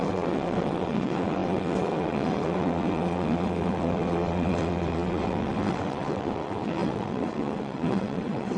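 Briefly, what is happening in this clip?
KiHa 120 diesel railcar's engine running under power, heard from inside the car, with a faint whine that rises slowly as the train gathers speed and clicks of wheels over rail joints.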